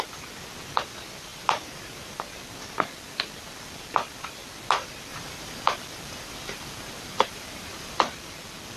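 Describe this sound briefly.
Magnets snapping together as they are handled close to the microphone: a string of sharp, irregularly spaced clicks, about eighteen, with near silence between them.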